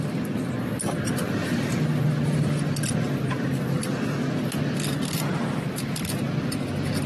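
Scattered sharp metallic clicks and ticks of pliers gripping and turning brass pipe fittings and a brass ball shut-off valve as they are tightened, over a steady low hum in the background.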